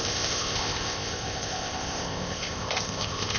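A faint siren wails slowly up and down over the steady sizzle of onion-tomato masala frying in mustard oil. One sharp click comes about two and a half seconds in.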